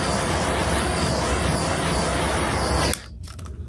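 Handheld gas torch flame hissing steadily as it is played over fresh epoxy resin to pop surface bubbles. It cuts off suddenly with a click about three seconds in.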